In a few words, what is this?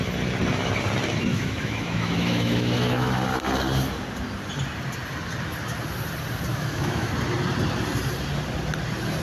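vehicle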